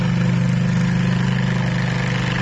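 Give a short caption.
Small garden tractor's engine running steadily while it pushes snow with a front plow blade.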